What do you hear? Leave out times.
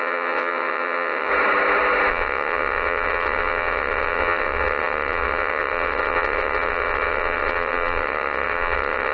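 CB radio receiver on channel 40 giving out loud, steady static hiss with several steady tones through it, its squelch open.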